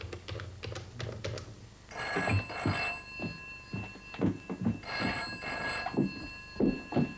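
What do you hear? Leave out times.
A push-button telephone being dialled: a quick series of key clicks.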